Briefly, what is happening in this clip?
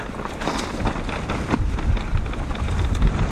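Wind rushing over a helmet- or chest-mounted action camera's microphone as a mountain bike runs fast down a dirt trail, with the tyres' roll and knocks and rattles from the bike over bumps. The rider gives a few short vocal whoops along the way.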